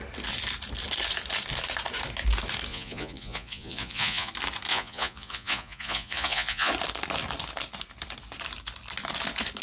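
Crimped wrapper of a 2021 Topps Update baseball card pack crinkling and tearing as it is pulled open by hand, with irregular crackles throughout.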